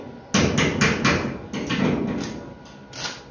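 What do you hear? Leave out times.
Electric arc welding on a steel C-purlin.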